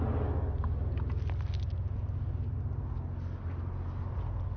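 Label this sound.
engine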